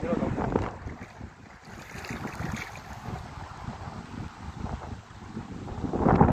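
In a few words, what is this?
wind, wading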